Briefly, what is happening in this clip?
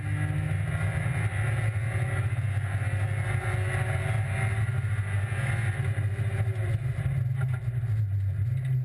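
Rally car engine heard from inside the cabin, run hard along a stage: it rises in pitch through the gears.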